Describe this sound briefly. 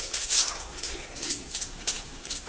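A toy's plastic wrapper crinkling in a run of small crackles as fingers pick and pull at it. The seal is hard to open by hand.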